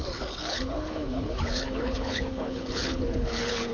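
Masons' hand trowels scraping and spreading wet mortar over a concrete grave slab, in several separate strokes, the longest near the end.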